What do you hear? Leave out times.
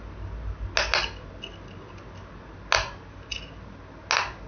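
Sharp plastic clicks from a simple dimple fidget toy being handled.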